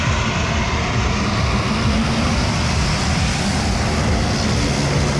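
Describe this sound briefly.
Single-engine turboprop jump plane running steadily close by, a loud, even engine and propeller noise with a low hum underneath.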